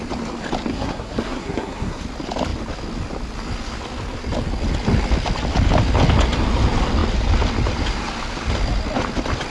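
Mountain bike riding over a rough dirt trail: wind rushing over the camera microphone, with the tyres and bike rattling and clicking over stones. The rumble is loudest in the middle.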